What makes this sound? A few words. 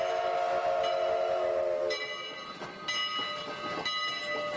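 steam train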